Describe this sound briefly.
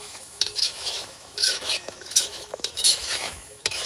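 Perforated metal skimmer scraping and stirring soft food around a shallow metal pan, in a run of irregular strokes.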